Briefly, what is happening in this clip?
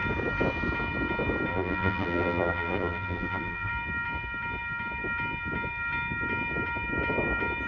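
Railroad crossing warning bell ringing steadily, starting just after the crossing activates, while the signal lights flash and the gate arms lower. Wind buffets the microphone throughout in uneven gusts.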